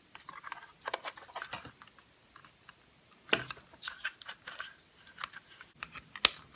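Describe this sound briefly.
Handling noise from a JJRC H8D quadcopter's hard plastic body and battery pack.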